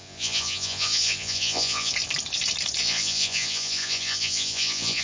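Hot oil in a steel kadai sizzling and crackling as besan-batter-coated banana flower slices are lowered in. It starts suddenly about half a second in and keeps up a dense, steady sizzle as the pieces fry.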